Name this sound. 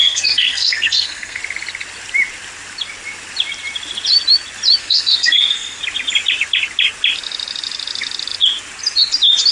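birds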